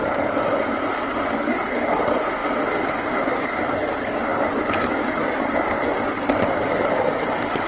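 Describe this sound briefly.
OO gauge model train running on its garden track, heard from on board: a steady whirr of the motor and wheels on the rails, with a few sharp clicks.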